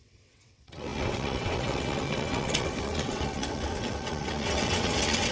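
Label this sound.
power drill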